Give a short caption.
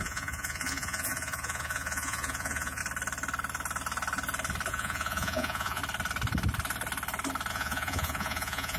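Small walk-behind power tiller engine running steadily as it works along a furrow.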